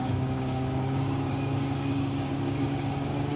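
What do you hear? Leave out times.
Snowmobile engine running while being ridden, its pitch rising and falling gently with the throttle.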